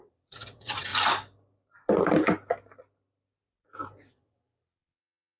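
Seasoning powder shaken out of a plastic jar in a few short, hissing bursts, the loudest near the start and a faint one about three and a half seconds in.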